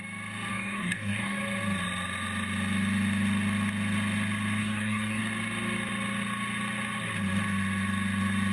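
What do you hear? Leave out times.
Honda NC700X motorcycle's 670 cc parallel-twin engine running steadily while riding, heard from a camera mounted near the front wheel.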